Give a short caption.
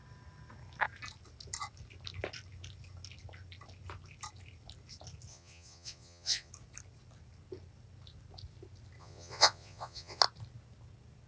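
A cat crunching dry food.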